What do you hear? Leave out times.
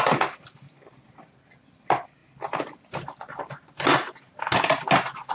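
Plastic wrapping being slit, torn and crinkled off a sealed trading-card box, in irregular bursts of crackling with short pauses.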